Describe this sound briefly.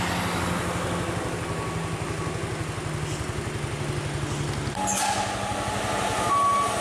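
Heavy diesel truck engines running on the road.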